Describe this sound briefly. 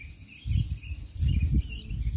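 Small birds chirping busily throughout.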